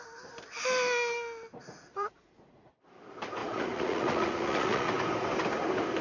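A train passing close by: its rumble builds from about three seconds in and runs on steadily with a faint hum. Before it, about a second in, there is a brief held tone.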